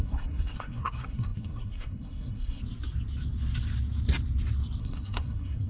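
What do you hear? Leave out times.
Scattered light metallic clicks and taps as cam followers are fitted by hand into a Detroit Diesel 2-53 cylinder head, over a steady low hum.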